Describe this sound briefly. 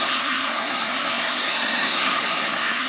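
Bobcat E45 mini excavator running steadily as it digs, its engine and hydraulics working.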